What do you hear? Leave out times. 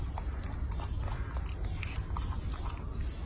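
Baby monkey biting and chewing a strawberry: many small wet clicks and smacks over a steady low rumble.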